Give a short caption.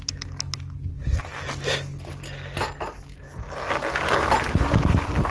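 E-bike riding noise: scattered clicks over a faint low hum.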